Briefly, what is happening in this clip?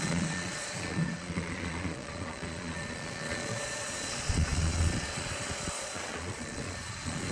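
Numatic Hetty Quick cordless stick vacuum running: a steady high motor whine with rushing air as the floor head is pushed over tiles, broken by irregular low thuds.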